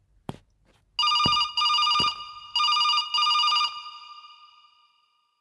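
Telephone ringing: two trilling rings about a second each, the second trailing away, after a few sharp, evenly spaced taps.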